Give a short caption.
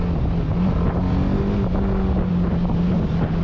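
BMW motorcycle engine heard from the rider's seat, pulling away and accelerating through city traffic. Its pitch climbs, holds steady for a while.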